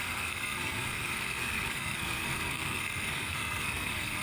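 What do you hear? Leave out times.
Sportbike engine running hard at speed, heard from the bike itself under heavy wind rush.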